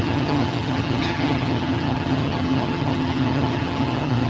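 Steady low mechanical hum of a kitchen fan, with a faint sizzle of vegetables frying in a wok on high heat.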